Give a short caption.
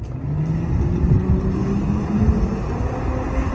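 2019 International ambulance pulling away on an emergency run, its engine note climbing slowly as it accelerates.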